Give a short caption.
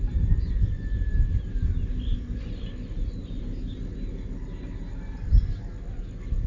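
Outdoor ambience: wind gusting on the microphone with a low rumble, and faint bird calls drifting in and out.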